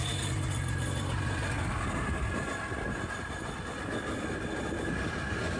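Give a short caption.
Sea-Doo GSX jet ski's two-stroke engine running out of the water on its trailer, on its first start in months after a new starter solenoid, spark plugs and battery.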